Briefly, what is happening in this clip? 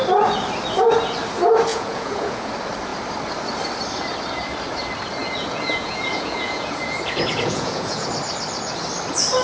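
German shepherd dog whining and grumbling in bouts, a sulky complaining sound.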